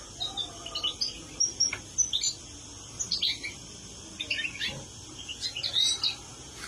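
European goldfinches chirping and twittering: short, high calls in small clusters about once a second.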